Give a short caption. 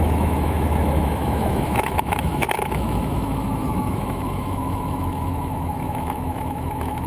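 Wind and road rumble picked up by a bicycle-mounted camera while riding a road bike along town streets.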